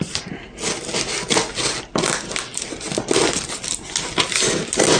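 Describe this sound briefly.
Hands picking at, peeling and tearing packing tape on a cardboard shipping box: irregular scratching, crinkling and ripping sounds.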